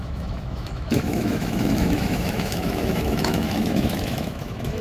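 Steady low engine rumble that grows louder and fuller about a second in, then eases slightly near the end.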